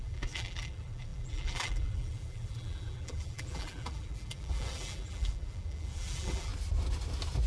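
Scattered clicks and knocks of hands and tools working on the underside of a car, over a low steady hum. A sharp click about two seconds in and two louder knocks near the end.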